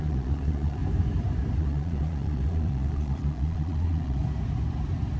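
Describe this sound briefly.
Street traffic noise.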